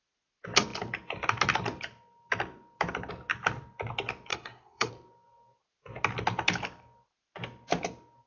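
Computer keyboard typing: quick runs of key clicks in several bursts with short pauses between them, starting about half a second in.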